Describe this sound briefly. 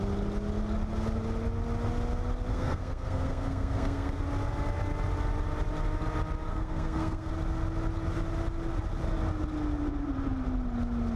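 Porsche 930 Turbo's air-cooled turbocharged flat-six, heard from inside the cabin at speed.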